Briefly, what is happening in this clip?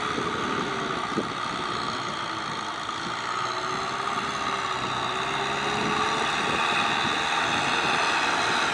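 Kubota M6040SU tractor's diesel engine running under load as it drives a rear rotary tiller through paddy mud. The engine speed rises and falls again and again.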